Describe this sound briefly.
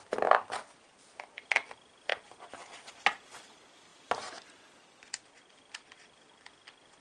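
Scattered clicks and rattles of a saw chain and plastic parts being handled on a small cordless chainsaw.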